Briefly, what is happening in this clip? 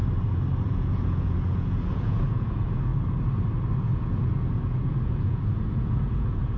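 Supercharged Audi S4's 3.0 V6 with AWE exhaust and test pipes, cruising and heard from inside the cabin: a steady low engine and exhaust drone with road noise.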